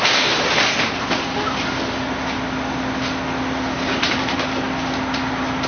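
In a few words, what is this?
plastic crate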